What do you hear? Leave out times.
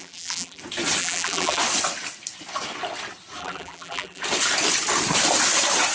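Water splashing and sloshing in a shallow plastic kiddie pool as a dog wades and paws at a ball, in several bouts of splashing with short quieter lulls between.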